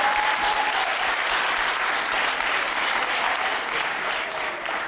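Studio audience applauding, loudest at first and easing off towards the end.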